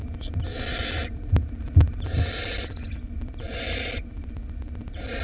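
Barn owl nestlings giving their drawn-out hissing, snore-like begging calls, about five half-second hisses roughly every second and a half. Two short, low knocks come about one and a half seconds in.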